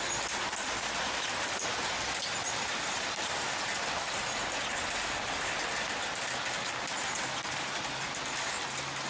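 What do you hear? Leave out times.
Steady rain falling, with many separate drops pattering close by over a constant hiss.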